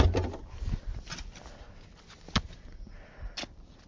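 Handling noises as a wheel hubcap and wheel-changing tools are packed into a car boot: a dull thump at the start, then a few scattered sharp knocks and clicks.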